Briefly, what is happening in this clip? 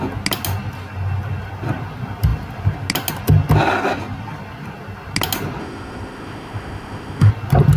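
A few faint clicks of computer mouse buttons and keys.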